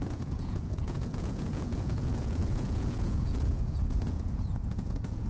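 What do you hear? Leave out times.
Star mine aerial fireworks: many shells bursting in a rapid, continuous barrage, the booms overlapping with no gaps.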